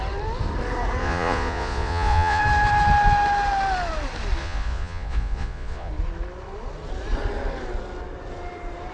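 Brushless electric motor (TP 4050, 1700kv, on 4S) of a 40-inch scale Everingham race boat whining at speed across the water. Its pitch rises about half a second in, holds steady, falls away around three and a half to four and a half seconds in, and climbs again near the end.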